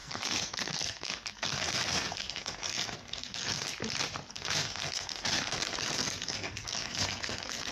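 Plastic Patos Rolls chip bag crinkling as it is shaken and a hand rummages inside it for chips, a run of irregular crackles with no break.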